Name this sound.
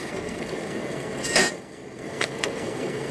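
engine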